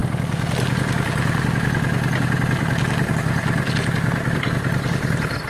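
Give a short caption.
Cruiser motorcycle engine running steadily as the bike pulls up and sits.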